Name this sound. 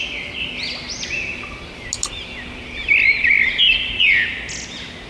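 birds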